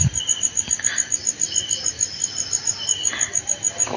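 An insect chirping in rapid, evenly spaced high-pitched pulses, with soft rustling as drumstick leaves are tipped into a frying pan and stirred with a steel spoon.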